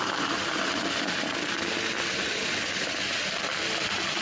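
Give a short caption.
Carbonated soft drink poured from an aluminium can into a glass tumbler.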